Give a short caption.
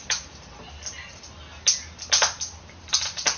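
King crab leg shells being snipped with kitchen scissors and cracked and pulled apart by hand: a string of irregular sharp cracks and snaps.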